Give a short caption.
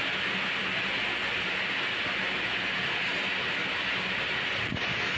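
Steady airy hiss of an oxygen machine running and feeding a sleeping patient's face mask.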